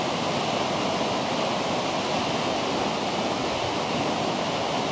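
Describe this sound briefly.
A rocky mountain stream's white water rushing over stones, a loud, steady, unbroken noise.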